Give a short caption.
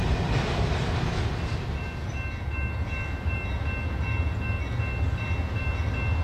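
Diesel freight train rumbling past.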